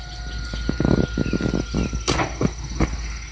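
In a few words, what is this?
insects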